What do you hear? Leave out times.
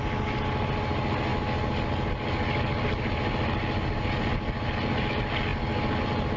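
EMD 567 diesel engine of a New Zealand Railways Da class (EMD G12) locomotive running steadily under power, heard close up from on board.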